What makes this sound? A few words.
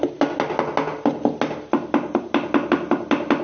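spatula on pan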